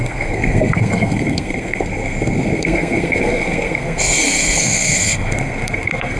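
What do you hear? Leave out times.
Scuba diver breathing through a regulator underwater.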